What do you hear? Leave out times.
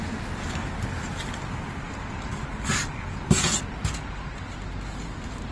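Steady low outdoor rumble of open-air background noise.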